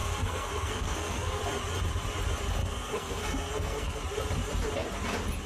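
KitchenAid stand mixer's motor running steadily as it kneads pizza dough in its steel bowl.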